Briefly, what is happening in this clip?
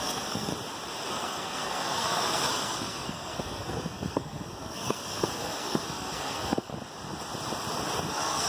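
Small Gulf of Mexico waves breaking just offshore and washing up the sand.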